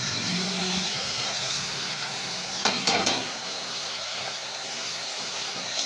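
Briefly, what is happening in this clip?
Flat beans in mustard-seed paste sizzling steadily in a steel wok, with a metal spatula scraping and turning them now and then.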